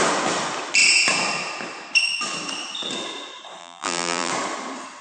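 Badminton rally: rackets strike the shuttlecock with sharp hits about a second apart, four in all, the first a jump smash, each one ringing on in the hall. Short high squeaks of shoes on the court floor come between the hits.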